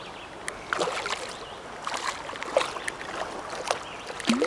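Shallow creek water sloshing, with a string of small irregular splashes.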